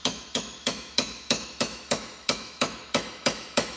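Steady hammering with a heavy hammer on a steel punch, about three sharp metallic strikes a second, each with a brief ring. The punch is driving down into the hatchet's old wooden handle in the eye to knock it out, but the handle is stuck fast and does not move.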